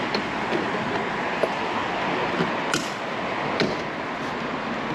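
Several sharp clicks and knocks, the two loudest about three and four seconds in, over a steady background rumble.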